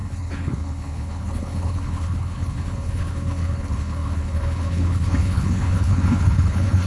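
Off-road vehicle engine running steadily at low revs, growing a little louder about four and a half seconds in.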